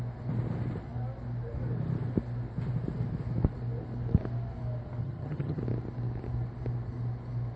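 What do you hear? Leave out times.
Steady low hum.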